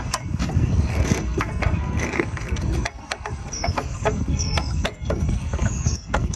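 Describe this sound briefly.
Hand screwdriver turning out the screw that holds the soft-top tension cable's spring to an NA Miata's top frame, with many scattered sharp metallic clicks and rattles. Short falling bird chirps come through several times.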